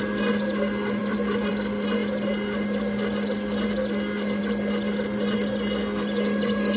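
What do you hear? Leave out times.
Pocket NC V2 desktop five-axis CNC mill running with its spindle cutting a workpiece: a steady low hum with fainter constant high-pitched tones above it.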